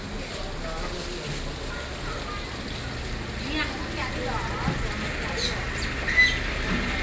Datong Rd., Guanxi Township - soundwalk
Walking through the town's market, Traffic Sound, Binaural recording, Zoom H6+ Soundman OKM II